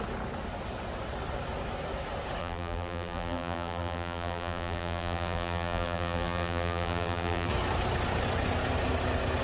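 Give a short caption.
Detroit DD15 inline-six diesel idling steadily. The engine has a cracked cylinder liner that leaks coolant into the oil and pushes blow-by out of the oil filler.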